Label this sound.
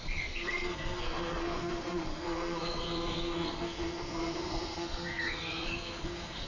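bee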